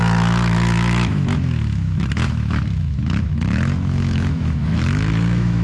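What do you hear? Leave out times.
ATV engines accelerating and backing off again and again, pitch rising and falling with the throttle as the quads ride the corners.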